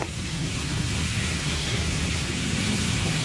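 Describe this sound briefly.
Single-engine Piper light aircraft in cruise: its piston engine drones steadily with a low hum under a constant loud rush of air and engine noise, heard inside the cabin.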